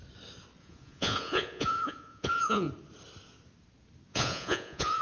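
A person coughing in two fits: several harsh coughs starting about half a second in, then another couple near the end.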